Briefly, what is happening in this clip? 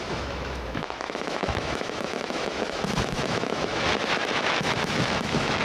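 Fireworks display: a continuous barrage of sharp bangs and dense crackling.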